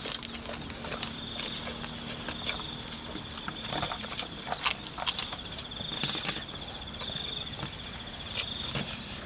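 Insects chirring steadily in several high-pitched tones, one of them a fast pulsing trill, with scattered short clicks and smacks of someone eating with his hands and chewing.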